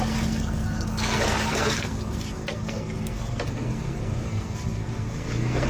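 Water running steadily over a low hum, with two faint clicks in the middle.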